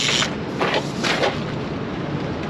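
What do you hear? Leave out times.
Fishing rod and reel being handled at a tripod rod rest: a scatter of small mechanical clicks.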